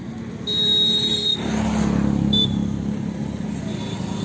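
A road vehicle passing close by with its horn sounding. The first horn note is held for nearly a second, a short beep follows about two seconds in, and a steady engine hum continues after the rushing sound of the pass.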